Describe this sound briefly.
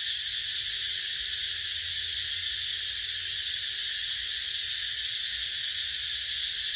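Steady insect chorus: a constant, unbroken high hiss over a faint low rumble.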